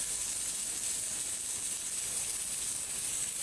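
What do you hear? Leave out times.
Welding in progress: a steady hiss that holds at an even level without a break.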